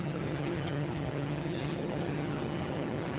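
Street ambience dominated by a steady low mechanical hum, typical of a nearby vehicle engine running, with a few faint ticks.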